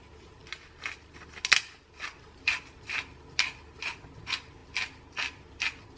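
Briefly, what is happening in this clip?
Hand-twisted pepper grinder grinding black pepper.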